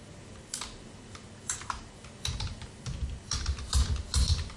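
Typing on a computer keyboard: scattered, irregular keystrokes, with the loudest few clustered about four seconds in.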